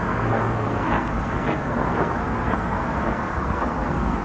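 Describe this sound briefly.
Steady outdoor background noise with a faint low hum and a few light clicks.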